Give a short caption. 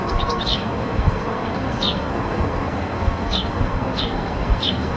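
House sparrow chirping.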